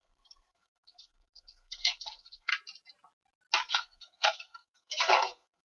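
Foil trading-card pack wrapper crinkling and being torn open by hand, in a few short crackly bursts with the loudest near the end.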